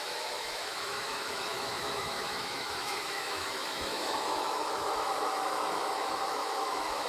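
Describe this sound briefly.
Handheld hair dryer blowing steadily as it dries a wet dog's coat, its rush swelling and easing as it is moved about. A few soft low thumps come through now and then.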